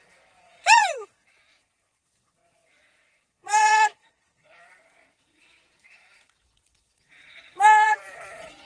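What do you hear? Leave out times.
Zwartbles sheep bleating as the flock runs out through the gate. There are four high-pitched bleats.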